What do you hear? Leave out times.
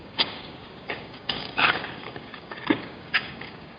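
Scattered soft clicks and taps from gemsbok moving and drinking at a waterhole, their hooves on stony mud and their muzzles at the water. They come in two irregular bouts.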